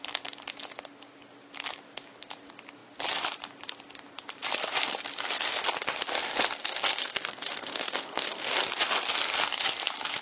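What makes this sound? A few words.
plastic bag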